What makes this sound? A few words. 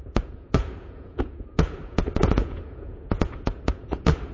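fireworks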